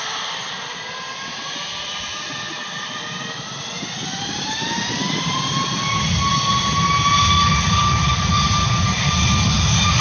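Boeing 737 MAX 8's CFM LEAP-1B jet engines spooling up to takeoff thrust. A whine climbs in pitch for a few seconds from about three seconds in, then holds steady as a deep rumble builds and the sound grows much louder.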